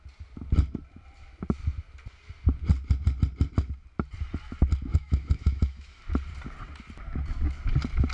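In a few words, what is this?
airsoft gun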